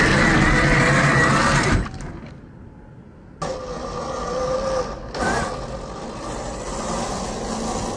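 Electric motor and drivetrain of a 1/10-scale RC rock crawler whining steadily at close range, fading out about two seconds in. After a brief quiet spell it comes back fainter as the truck crawls along a dirt trail, with a short rise in pitch about halfway through.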